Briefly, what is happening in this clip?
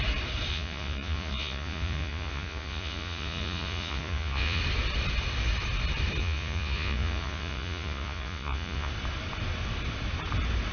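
Wind rushing over the camera microphone on a moving Honda CB motorcycle, with the engine running beneath it. It is a steady loud rumble.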